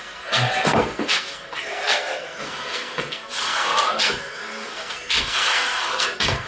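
Irregular thuds and scuffs of trainers landing on a bare concrete floor as a person does lunges, the two loudest about a second in and near five and a half seconds in.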